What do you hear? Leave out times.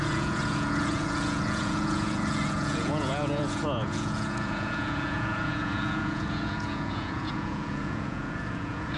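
Diesel engines of a tugboat passing close by: a steady low drone over a deep rumble.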